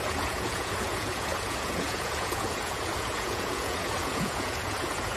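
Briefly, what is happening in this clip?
Shallow rocky stream running over stones, a steady babbling rush of water with no letup.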